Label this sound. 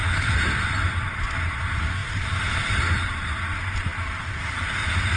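wind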